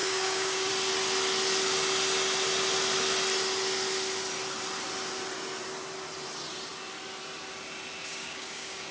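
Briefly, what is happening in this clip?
Hoover Elite-style upright vacuum cleaner with a direct-air motor running steadily in tool mode, drawing air through its hose and wand on carpet: a steady motor whine over rushing air.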